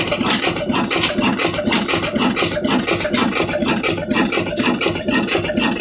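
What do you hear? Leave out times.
Old heavy Ruston Hornsby–type 'black' diesel engine running steadily, a fast, even mechanical clatter.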